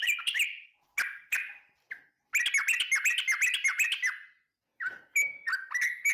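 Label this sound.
bulbul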